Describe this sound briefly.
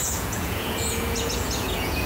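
Songbirds chirping and singing.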